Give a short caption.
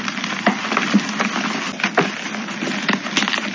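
Dyed gym chalk blocks crushed and crumbled by hand into powder: a steady run of crunching and crackling with many small sharp snaps.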